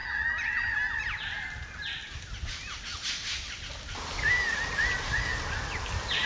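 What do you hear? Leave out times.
A dense chorus of short, high wild animal calls repeating and overlapping over a soft outdoor hiss.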